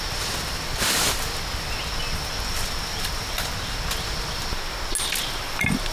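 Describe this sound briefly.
Scattered knocks, snaps and rustles of sticks and dry palm fronds being handled.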